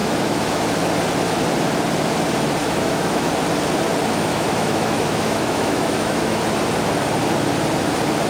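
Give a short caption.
Steady drone of a high-speed ferry's Caterpillar 3412E V12 diesels running at cruising speed, mixed with the loud rush of the churning wake and wind.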